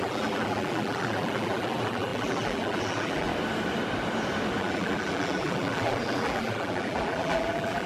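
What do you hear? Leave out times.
E233 series 1000 electric commuter train pulling out from a standstill.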